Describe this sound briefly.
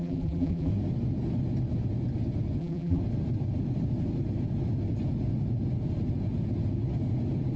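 Steady drone inside the cabin of a Boeing 767-400ER airliner in flight: the noise of its twin jet engines and the airflow, heard through the fuselage as a loud, even, low rumble.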